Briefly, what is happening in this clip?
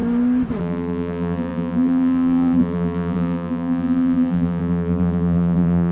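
Turbocharged 4B11 four-cylinder engine of a race-prepared Mitsubishi Lancer Evolution X, heard from inside the car at full throttle. The engine note climbs and falls over and over as the car accelerates, shifts and lifts for corners.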